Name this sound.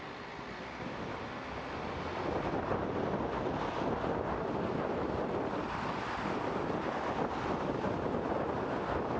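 wind noise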